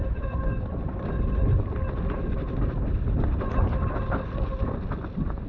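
Mountain bike descending a wet, muddy forest trail: tyre rumble, wind on the microphone, and the knocks and rattles of the bike over bumps. A steady high whine from the drivetrain runs along with it and stops about four and a half seconds in.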